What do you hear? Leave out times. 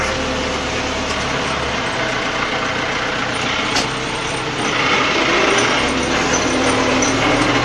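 MTZ-892 tractor's diesel engine running under way.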